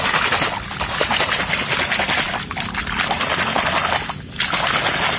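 A hand vigorously swishing and scrubbing a small plastic toy car in shallow water, with continuous splashing and sloshing in several bouts and brief lulls about one, three and nearly four and a half seconds in.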